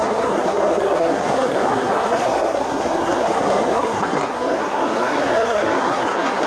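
A 7.5-inch gauge ride-on miniature train running along its track, heard from a passenger car: a steady rumble of wheels on rails with a few light clicks.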